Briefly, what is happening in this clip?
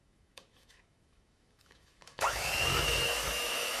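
A couple of faint clicks.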